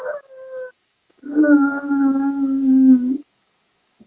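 A woman's voice holding long, steady chanted notes at one pitch. One note ends about a second in, and after a short pause another is held for about two seconds, then cut off.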